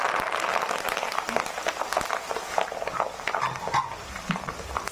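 Fresh curry leaves sizzling and crackling in hot oil in a steel kadhai, with many sharp pops as the water in the leaves spits, stirred with a slotted steel spoon. The sizzle is loud and eases a little toward the end.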